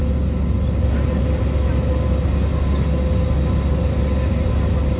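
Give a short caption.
Jet airliner cabin noise in flight, heard beside the engine: a loud, steady rumble of the turbofans and rushing air with a constant hum running through it.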